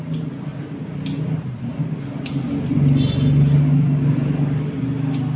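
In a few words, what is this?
hair clippers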